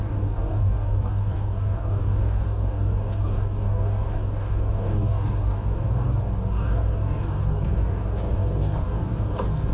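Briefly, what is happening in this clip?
Ambulance on the move, heard from the patient compartment: a steady low rumble of engine and road noise, with a few faint clicks and rattles.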